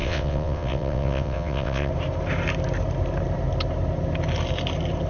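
Close-up eating sounds: crunchy bites and chewing of breaded fried whitefish, with light scrapes and clicks of a plastic fork against a foam food container. Underneath is a steady low hum in the car cabin.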